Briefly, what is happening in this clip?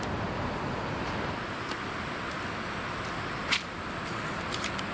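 Steady rumble of road traffic on the elevated road bridges over the river.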